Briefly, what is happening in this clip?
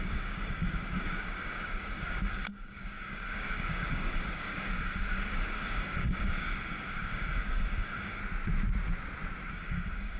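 Skis sliding over snow with a steady hiss, wind buffeting the microphone, and low thumps as the skis ride over bumps.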